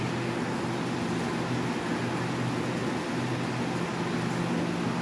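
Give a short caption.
TEMU2000 Puyuma Express tilting electric train standing at the platform, its onboard equipment running with a steady low electric hum.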